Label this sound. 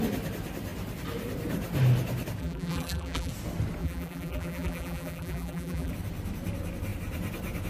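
pencil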